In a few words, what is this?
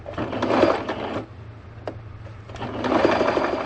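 sewing machine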